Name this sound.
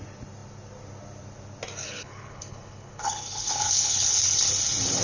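frying onions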